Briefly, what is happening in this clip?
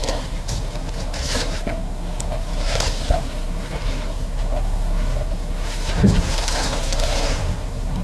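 Inside a car: the steady low hum of the running car.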